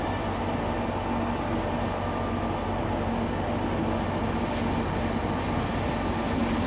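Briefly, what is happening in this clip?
Train on the rails growing steadily louder.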